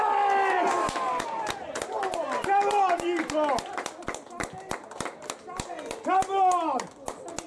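Small crowd of spectators clapping with sharp, scattered claps, about three to four a second, to applaud a goal, with a few loud shouts of cheering at the start, about two and a half seconds in and near the end.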